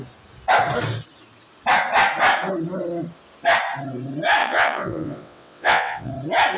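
Tan short-haired dog barking in quick clusters of two or three sharp barks, about a dozen in all, with lower-pitched sounds between the clusters.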